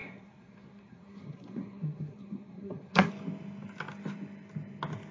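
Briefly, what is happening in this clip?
Close-miked mealtime handling sounds over a steady low hum.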